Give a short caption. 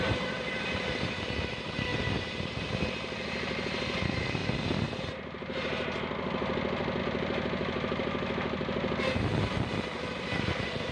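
Homemade circular saw bench ripping wooden planks: the blade cutting steadily through the wood over the steady running of its stationary engine, with a few brief dips in the cutting noise.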